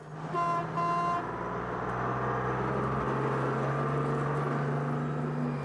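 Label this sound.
car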